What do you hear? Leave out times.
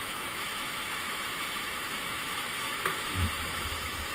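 Whitewater rushing steadily through a short river chute, an even hiss.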